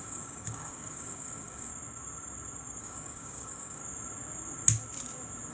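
Decorative-edge craft scissors cutting cardstock: a soft click about a second in, then one sharp snip near the end as the blades close through the paper. A steady high-pitched whine runs underneath.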